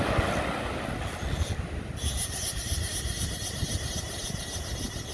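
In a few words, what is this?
wind and surf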